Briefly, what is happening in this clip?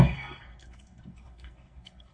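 Close-up chewing of ramen noodles and kimchi.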